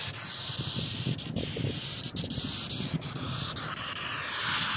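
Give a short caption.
A loud, steady hiss of noise, with many brief dropouts and slowly sweeping changes in its tone.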